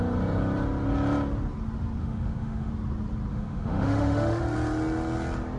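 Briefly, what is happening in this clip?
Dodge Challenger SRT 392's 6.4-litre HEMI V8 heard from inside the cabin, accelerating in two pulls.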